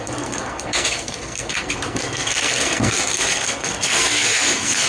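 Plastic shrink-wrap being cut with a utility knife and pulled off a cardboard box, crinkling and rustling, with scattered clicks. There is a knock about three seconds in and a louder burst of crackling a second later as the wrap tears away.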